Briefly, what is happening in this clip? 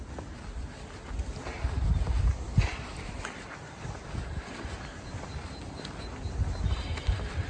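Footsteps of someone walking on a pavement.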